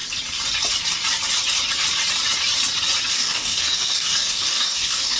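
Egg-dipped bread slice frying in hot oil in a pan, a steady sizzle with fine crackling.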